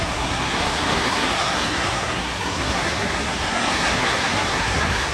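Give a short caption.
Container freight train's flat wagons rolling past at speed: a steady rumble and rush of steel wheels on the rails, with a few heavier wheel thumps.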